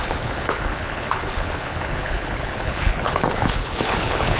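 Sliced bell peppers and onions sizzling in oil and butter in a frying pan, a steady hiss with scattered sharp pops and crackles, several in a quick cluster about three seconds in.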